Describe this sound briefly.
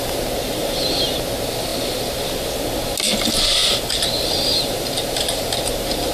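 A few scattered computer keyboard keystrokes.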